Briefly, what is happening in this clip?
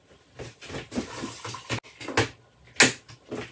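Things being handled and moved about while a room is rearranged: a run of light knocks and clatters.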